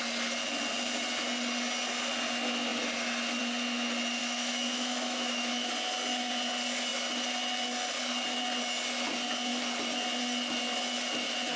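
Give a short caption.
Electric hand mixer running at a steady speed, its beaters whisking a liquid ice-cream mixture in a plastic bowl.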